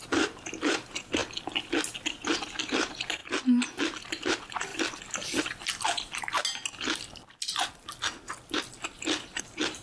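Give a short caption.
Close-miked crunching and chewing of chonggak (ponytail radish) kimchi: crisp bites one after another. Wetter chewing of a spoonful of curry rice joins later.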